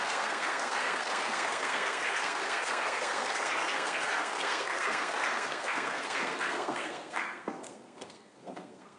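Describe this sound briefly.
Audience applauding steadily.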